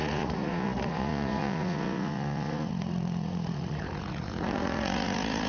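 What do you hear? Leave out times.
Yamaha YZ400F four-stroke single-cylinder engine at racing speed, heard close from a camera on the bike. It revs up and drops back over and over as the rider shifts and shuts off for the corners.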